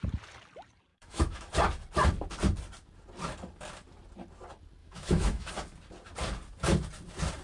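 Irregular loud knocks and bangs, roughly two or three a second and starting about a second in, as the old factory icebox in a 1965 Alberg 30 sailboat's cabin is worked loose by hand.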